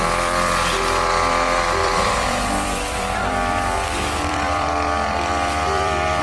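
Backpack two-stroke brush cutter running at high revs while cutting tall grass: a steady engine whine whose pitch wavers slightly as the blade meets the grass.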